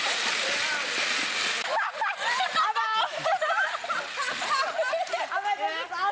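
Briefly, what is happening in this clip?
Outdoor ambience with a steady rush of wind on the microphone and scattered faint voices.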